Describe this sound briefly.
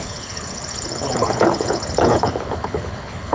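Scattered light clicks, taps and knocks of metal parts being handled as the cylinder of a Husqvarna 394XP chainsaw is worked loose and lifted off by hand.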